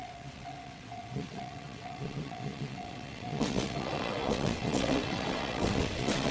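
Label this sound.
train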